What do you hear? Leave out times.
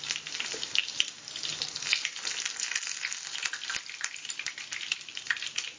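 Breaded paneer fingers shallow-frying in hot oil.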